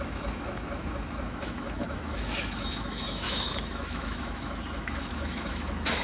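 A vehicle engine idling steadily with a low rumble. A few light clicks of metal parts being handled sound over it.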